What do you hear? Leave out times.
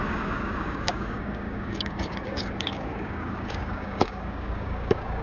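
Car driving on city streets, heard from inside the cabin: a steady engine and tyre rumble, with a few scattered light clicks.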